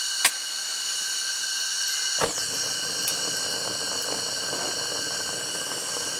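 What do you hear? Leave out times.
Propane tank-top radiant heater hissing with a steady whistling tone as the gas flows and is lit.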